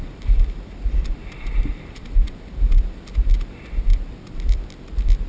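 Footsteps of a person walking at a steady pace on a dirt trail covered in dry leaves, about two steps a second: low thuds with a light crunch of leaves on each step.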